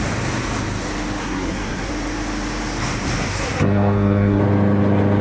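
Electric-motor-driven drum wood chipper running: a dense, noisy rush for about four seconds, then an abrupt change to a louder, steady hum.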